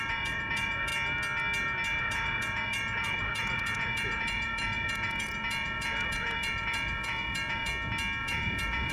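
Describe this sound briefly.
A steady low hum.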